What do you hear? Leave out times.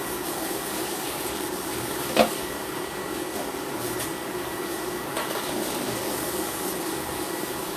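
Tap water running steadily into a kitchen sink during dishwashing, with two short knocks of dishes.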